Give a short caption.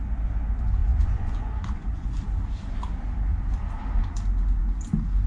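Small clicks and taps of brake caliper parts being handled during a seal rebuild.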